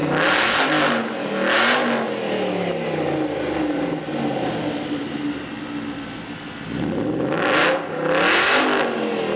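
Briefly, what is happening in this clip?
Aston Martin Vantage on a custom exhaust, revved repeatedly while standing, each rev rising and falling in pitch.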